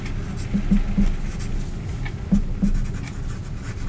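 Dry-erase marker writing on a whiteboard in short, quick strokes as letters are formed, over a low steady hum.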